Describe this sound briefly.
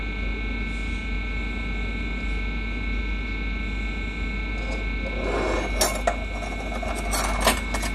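A steady electrical hum with several fixed tones.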